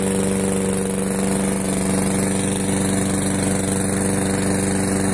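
Hyundai HDM 510P petrol lawn mower engine running at a steady speed, a loud even drone with no change in pitch.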